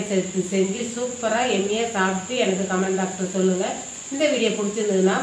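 A woman speaking continuously, with a steady high-pitched whine underneath.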